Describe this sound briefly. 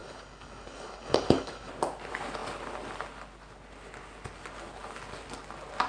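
Rustling webbing and scattered clicks of buckles and fasteners as a 6Sh112 tactical vest is put on and fastened at the waist, picked up from a lapel microphone lying on a table a few metres away.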